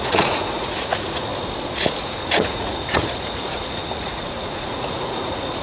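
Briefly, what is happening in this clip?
Rope being wrapped and cinched around a bark-covered log on the forest floor: scattered short rustles and scrapes of rope on bark and shuffling in dry leaf litter.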